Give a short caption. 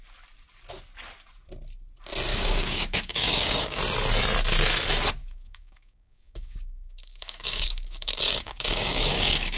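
Hook-and-loop (Velcro) fabric pieces being peeled off a Velcro board, ripping in several long pulls separated by short quiet gaps.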